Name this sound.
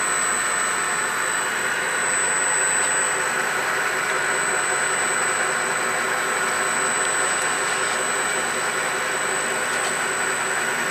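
lathe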